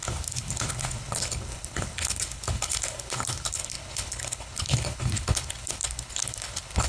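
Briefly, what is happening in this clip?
Budgerigars cracking and husking seed with their beaks at a seed dish: a quiet, rapid, irregular crackle of small clicks.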